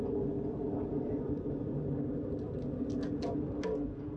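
Sawmill saw running steadily through a log, a continuous hum with a few sharp ticks about three and a half seconds in.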